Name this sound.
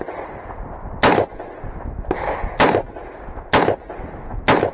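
rifle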